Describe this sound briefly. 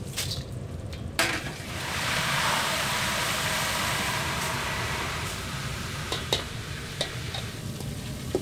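Beef sizzling on a hot cast-iron grill plate, a steady hiss with scattered sharp clicks.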